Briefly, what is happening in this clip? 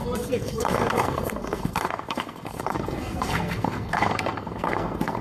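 A paddleball rally.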